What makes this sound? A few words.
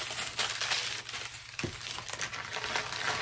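plastic bag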